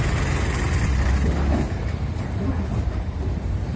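A vehicle engine idling, a low steady rumble, with faint voices in the background.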